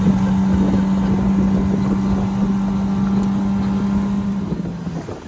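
Outboard motor of a Zodiac inflatable boat running at speed with a steady drone, easing off about five seconds in.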